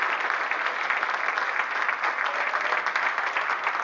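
Audience applauding: many hands clapping at once, steady in level.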